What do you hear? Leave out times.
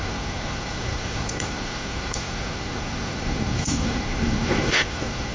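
Neodymium magnet balls (Neoballs) clicking sharply as clusters of them snap together in the hands.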